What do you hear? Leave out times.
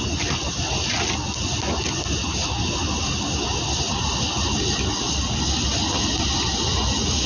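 Steady high hiss of woodland outdoor ambience.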